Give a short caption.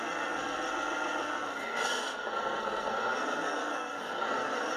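RC model truck's simulated diesel engine sound, idling and revving up and down as the truck drives.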